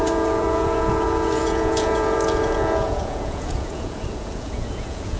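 Norfolk Southern AC44C6M locomotive's air horn, heard at a distance: a steady multi-note chord that cuts off about three seconds in, over a low rumble.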